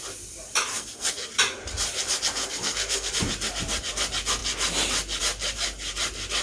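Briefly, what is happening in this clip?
A tomato being grated on a flat stainless-steel rasp grater: quick, even back-and-forth scraping strokes.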